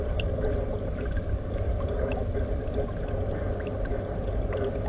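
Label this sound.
ambient noise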